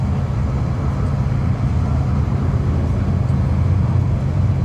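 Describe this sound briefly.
Two cars accelerating away down a drag strip, their engine notes fading into the distance over a steady low rumble.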